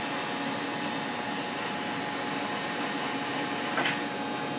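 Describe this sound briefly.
DeWalt portable band saw running and cutting through a workpiece clamped in a vise, over a steady machine hum with several constant tones.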